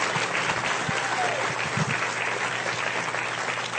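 Audience applauding steadily, easing off slightly near the end.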